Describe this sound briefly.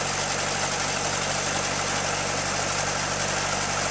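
Robinson R22 helicopter's four-cylinder Lycoming piston engine idling on the ground with the rotors turning slowly, a steady low drone.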